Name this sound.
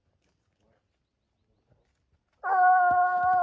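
hound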